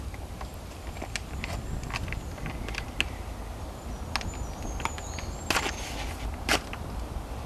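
Scattered light ticks and taps in wet woodland leaf litter, with two louder knocks near the end and faint high bird chirps shortly before them.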